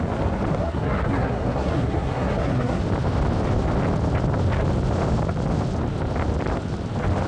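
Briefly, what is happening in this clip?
Strong wind buffeting the microphone over heavy storm surf breaking on a beach: loud, steady noise that swells with the gusts.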